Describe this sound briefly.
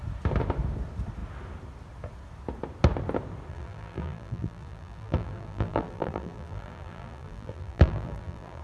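Aerial firework shells bursting in a display: a dozen or so sharp bangs at irregular intervals.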